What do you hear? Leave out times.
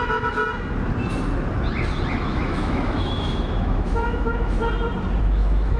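Busy street traffic.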